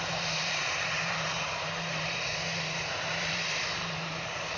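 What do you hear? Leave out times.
Airbus A320's CFM56 turbofan engines running at taxi power as the airliner taxis past: a steady jet whine and rush.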